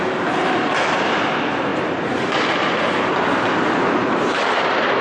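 Ice hockey play on an indoor rink: a steady hiss of skates on the ice, broken by several sharp knocks and thuds of sticks, puck and boards, the loudest near the end.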